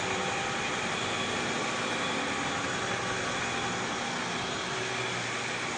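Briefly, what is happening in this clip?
Rotary floor buffer running steadily on a hardwood floor, an even motor hum with a faint steady whine as the pad scrubs the old finish down for recoating.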